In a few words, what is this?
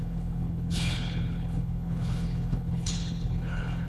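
breathing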